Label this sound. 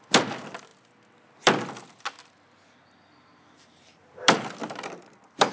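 hammer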